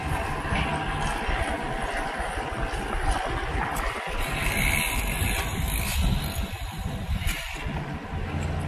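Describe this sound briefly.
Wind buffeting the microphone of a handheld DJI Osmo Pocket on a moving road bike: a steady, rumbling rush of noise.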